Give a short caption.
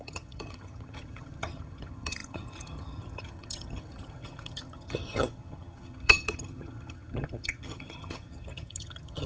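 A person chewing and crunching food close to the microphone.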